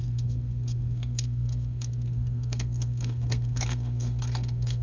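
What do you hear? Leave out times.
Origami paper being folded by hand: soft crinkles and small clicks as the fingers crease and press small flaps, scattered irregularly throughout, over a steady low hum.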